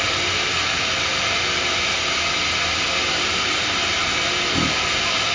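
Pocket canister gas camp stove burning under a pot: a steady hiss, with one short low sound near the end.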